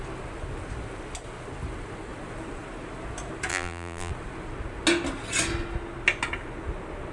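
A serving spoon scraping and knocking against a metal cooking pot as cooked okra is scooped out. It comes as scattered sharp clinks and scrapes, the loudest cluster about four and a half to five and a half seconds in.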